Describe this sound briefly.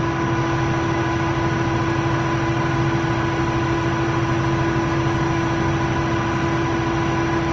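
Metal lathe running with a steady motor and gearing hum while a boring bar cuts inside the bore of a spinning workpiece.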